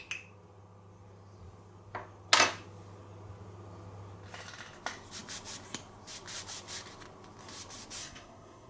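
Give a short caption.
Solid hardwood rods clacking against each other and being set down on a wooden workbench: sharp, ringing wooden knocks in several quick clusters.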